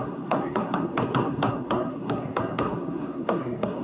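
Pen tip tapping and clicking on the glass face of a writing board while handwriting, sharp short taps about four a second at an uneven pace.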